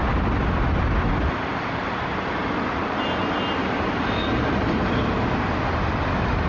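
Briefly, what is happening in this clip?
Jet engine noise of a Boeing 787-10 climbing out after takeoff.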